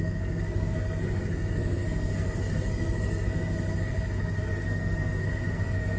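Helicopter in flight heard from inside the cabin: a steady engine and rotor drone with a high whine running over it.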